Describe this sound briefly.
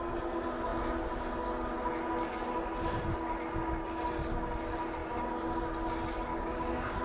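Motorcycle engine running at a steady cruise, with wind buffeting the microphone.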